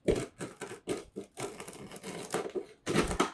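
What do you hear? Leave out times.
Knife cutting down through a candy apple, the hard-crack sugar shell giving a run of irregular crackling crunches as it shatters into shards, with the crisp apple inside.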